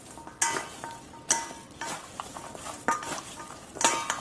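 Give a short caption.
Chopsticks and a metal spoon tossing a wet shredded apple and carrot salad in a stainless steel bowl.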